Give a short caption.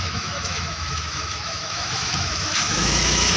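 A motor vehicle drives past on the road.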